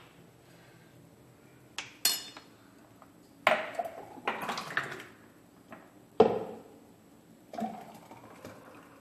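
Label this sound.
spoon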